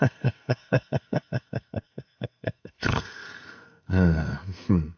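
A small kitten lapping milk from a glass bowl: quick wet laps about four a second. About four seconds in there is a brief low voice-like sound between the laps.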